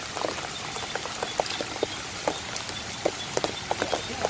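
Rain falling on wet ground and standing water, a steady hiss with many short, irregular drip sounds.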